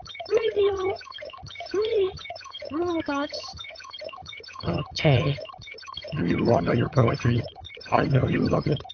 Hong Kong art center, RadioFreeRobots, R.A.M.pkg